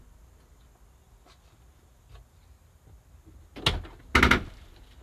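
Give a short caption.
Cargo van's rear doors being unlatched and swung open.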